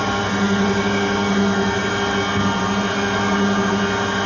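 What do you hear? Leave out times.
Home-built CNC router spindle driven by a brushless DC RC airplane motor, running steadily with an even whine of several steady tones.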